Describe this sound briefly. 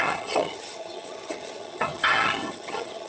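Drill press drilling into a metal plate at about 190 rpm: short, irregular bursts of metallic scraping and clattering as the twist drill cuts.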